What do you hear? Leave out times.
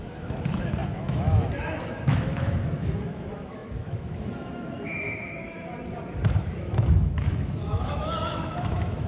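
Indoor soccer in a large hall with a hardwood floor: the ball is kicked and bounces on the wooden court, sneakers squeak in short bursts, and players call out, all with the echo of the hall.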